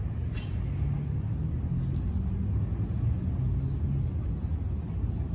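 Insects chirring steadily in the background, a faint high pulsing that runs on without a break, over a low outdoor rumble. A single short click comes about half a second in.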